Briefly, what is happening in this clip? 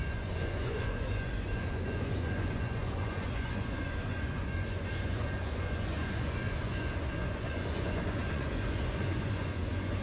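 Double-stack container train's well cars rolling over a level crossing: a steady loud rumble with wheel clatter. The crossing bell rings on as a steady high tone.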